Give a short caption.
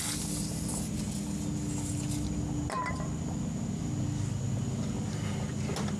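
A steady low mechanical hum.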